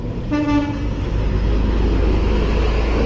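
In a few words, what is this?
car horn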